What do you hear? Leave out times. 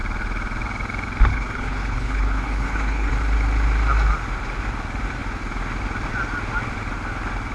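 Dual-sport motorcycle engine running steadily while riding a gravel road, heard through a helmet camera with heavy wind rumble on the microphone.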